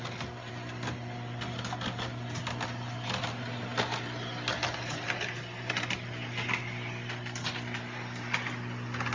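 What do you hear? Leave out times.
Lionel prewar 616 Flying Yankee O gauge tinplate train running on three-rail track: a steady electric hum with a constant stream of clicks and rattles from the wheels and sliding pickup shoes on the rails.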